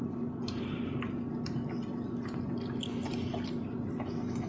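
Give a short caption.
Husky eating pieces of sirloin steak from a bowl: faint, irregular wet chewing with small clicks of teeth.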